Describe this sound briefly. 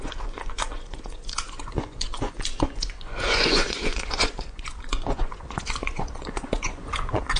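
Close-miked eating of large braised shrimp in sauce: shells cracking and crunching, biting and wet chewing. Many sharp clicks run throughout.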